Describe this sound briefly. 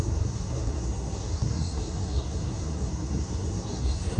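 Falafel deep-frying in a pan of oil over a wood fire: a soft, steady sizzle and crackle.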